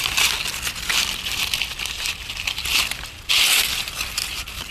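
Dry fallen leaves crinkling and rustling as a hand brushes through leaf litter, with a louder crackle about three and a half seconds in.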